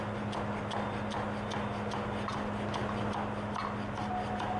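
Chef's knife chopping spring onions on a wooden cutting board: a steady rhythm of sharp taps, about two and a half a second, as the blade strikes the board.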